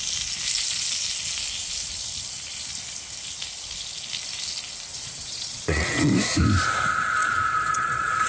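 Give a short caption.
Food sizzling as it cooks, a faint, even crackle.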